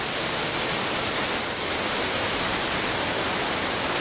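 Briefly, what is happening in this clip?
Hurricane Irene's wind: a steady rushing noise of gusts through the tree canopy and buffeting the microphone, with two sudden short drop-outs where the footage is cut.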